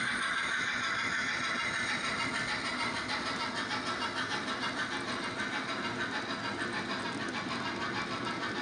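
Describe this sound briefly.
OO gauge model steam locomotive running, an Oxford Rail Dean Goods with a DCC sound decoder: a steady rhythm of hissing steam chuffs, with its coal wagons rolling along the track.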